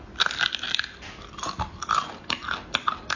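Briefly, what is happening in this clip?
Crunching and chewing close to the mouth as a braised shellfish is bitten into shell and all.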